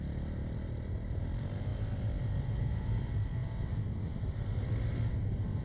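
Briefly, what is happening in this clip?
Honda CRF450RL dirt bike's single-cylinder four-stroke engine running under way on a dirt trail, its note rising and falling with the throttle.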